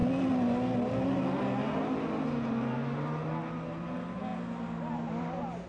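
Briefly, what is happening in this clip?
Several rallycross cars' engines running hard as the pack passes, the revs rising and falling through gear changes and corners.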